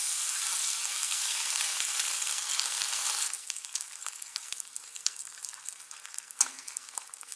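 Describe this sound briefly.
Bacon rashers frying in a cast iron skillet, their fat rendering out.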